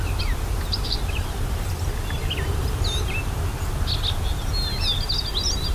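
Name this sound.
songbird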